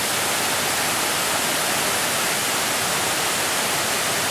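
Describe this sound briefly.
Creek water spilling over low rock-ledge cascades: a steady rushing hiss.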